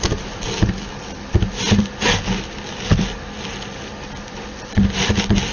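Keystrokes on a computer keyboard: scattered single clicks with pauses between them, then a quicker run of several clicks near the end.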